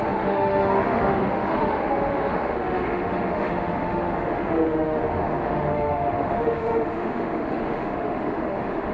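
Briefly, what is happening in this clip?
City bus driving, its engine and drivetrain whine rising and falling in pitch several times as it speeds up and slows down, over a steady road rumble.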